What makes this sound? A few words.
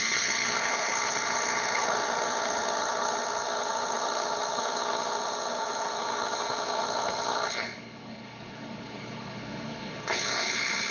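TIG welder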